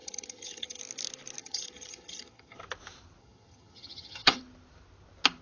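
Ratchet head of an adjustable click-type torque wrench clicking rapidly as it is worked on the oil filter housing cap. Near the end come two sharp, loud clicks about a second apart: the wrench breaking at its 25 Nm setting, the sign that the cap is torqued down.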